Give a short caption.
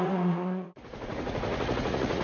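Renault Clio hillclimb car's engine running at high revs.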